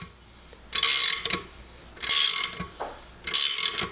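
Socket ratchet wrench clicking in four short bursts about a second apart as it is swung back and forth. It is turning the bolt of a plus nut setting tool, drawing up a pre-bulbed threaded insert so its legs spread and grip the back of the sheet metal.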